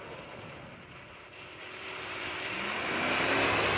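2005 Toyota Tundra with its 4.7-litre i-Force V8 driving toward and past on a wet gravel road. Engine and tyre noise on the wet gravel grow steadily louder as it approaches, loudest near the end as it passes close by.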